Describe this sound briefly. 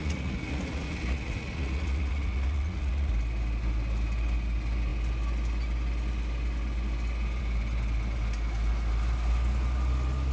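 Farm tractor's engine running steadily as it drives along, heard from inside the cab.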